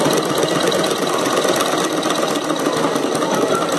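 Sewing machine fitted with a buttonhole attachment, running steadily at a fast, even stitching rhythm as the needle sews the zigzag of a buttonhole.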